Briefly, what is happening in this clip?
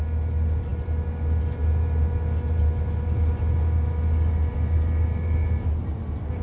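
Scania N94UD double-decker bus engine running hard under load, heard from inside the passenger saloon.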